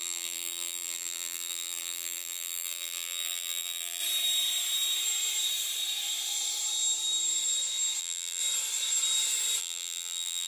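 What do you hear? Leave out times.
Harbor Freight Bauer leaf blower running continuously: a steady high whine over a rush of air, the level swelling and dipping slightly as it is swept across the leaves.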